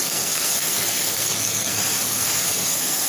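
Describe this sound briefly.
Salt mackerel with onion, tomato and scallion frying in oil in a pan: a steady sizzle.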